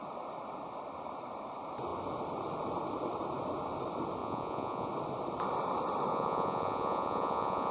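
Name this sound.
river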